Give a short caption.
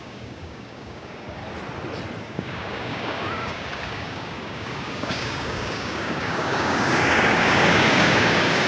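Small waves breaking and washing up a sandy beach.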